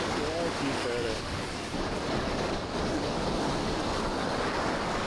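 Heavy ocean surf breaking and washing up the beach in a continuous loud rush.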